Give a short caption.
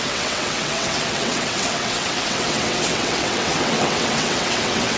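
Thunderstorm.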